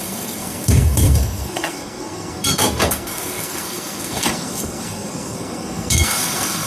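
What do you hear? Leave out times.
Pancakes cooking on a small canister gas stove: stretches of burner hiss and batter sizzling in a frying pan.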